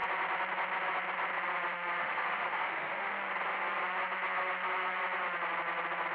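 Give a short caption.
Blade 350QX quadcopter's four electric motors and propellers whirring steadily in flight, heard from a camera mounted on the craft.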